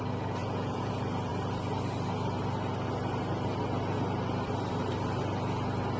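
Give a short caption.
Centrifugal fruit and vegetable spin dehydrator running, its drum spinning at speed with a steady motor hum.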